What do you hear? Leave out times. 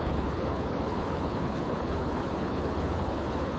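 Steady rush of river current flowing over a shoal.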